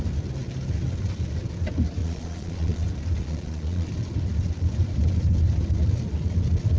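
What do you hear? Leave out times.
Car cabin noise while driving in light rain: a steady low rumble of engine and tyres on the wet road.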